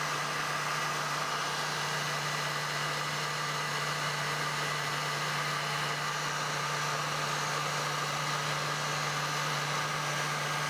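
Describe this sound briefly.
Heat gun running steadily, its fan blowing hot air onto heat-shrink tubing over copper battery straps, with a steady low hum under the blowing.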